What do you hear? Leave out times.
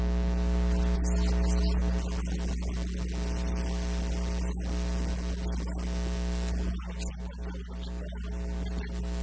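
Steady electrical mains hum with a ladder of overtones and a constant hiss underneath.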